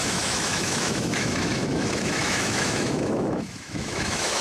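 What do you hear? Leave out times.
Wind buffeting the microphone of a camera carried by a skier going downhill, mixed with the hiss and scrape of skis on snow.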